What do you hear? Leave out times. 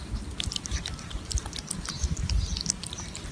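Two seven-week-old kittens chewing and gnawing a raw chicken neck, with many small irregular clicks of teeth on the meat.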